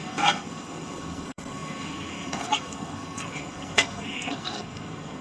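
Hot ghee sizzling gently in a steel kadai while fried boondi are scooped out, with several light clinks of metal tongs and a mesh strainer against the pan.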